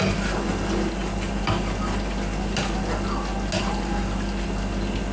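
Four sharp knocks, uneven in spacing, from a kitchen utensil striking a frying pan while vegetables are moved about in it. The first knock is the loudest, and a steady low hum runs beneath.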